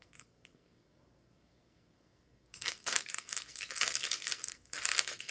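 Clear cellophane bag crinkling as it is handled. It starts about two and a half seconds in and gets louder near the end.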